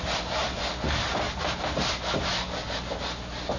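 Whiteboard eraser rubbed back and forth across the board in quick repeated strokes, wiping off written equations.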